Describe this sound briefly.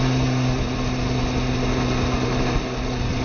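Suzuki GSR750's inline-four engine and exhaust running under way, the engine note rising and falling with the throttle. The pitch steps abruptly a few times as gears are changed.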